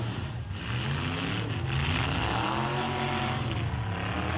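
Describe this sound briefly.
Engines of several demolition-derby half-ton pickup trucks revving up and down over one another, loud and continuous, with scattered sharp knocks.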